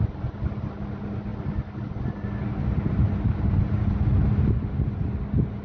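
Wind buffeting the microphone, a low uneven rumble that swells in the middle, over a steady low hum.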